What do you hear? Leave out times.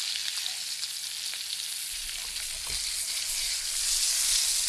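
Cutthroat trout fillets sizzling steadily in hot fat in a steel pan over a camp stove, with a few light clicks of a fork against the pan.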